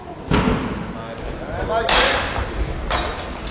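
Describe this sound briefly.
Steel longswords clashing during a sparring exchange: a string of sharp metallic strikes, with footfalls thudding on a wooden hall floor.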